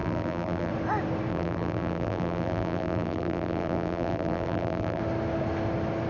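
Steady engine drone inside a moving passenger vehicle's cabin: a low rumble with a constant hum. A brief high chirp comes about a second in.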